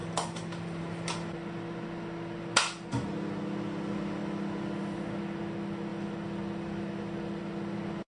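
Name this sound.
hand blender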